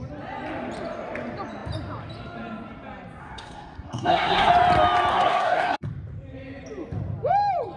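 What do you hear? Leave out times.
Volleyball being played in a gymnasium hall: the ball is struck again and again while players call and shout to each other.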